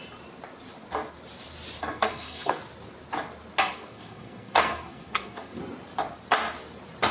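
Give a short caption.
Dough being kneaded by hand in a steel bowl.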